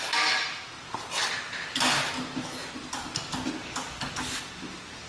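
Metal tools and parts being handled at a car's wheel hub: a brief scrape near the start, a sharp clank about two seconds in, then light scattered clicks and knocks.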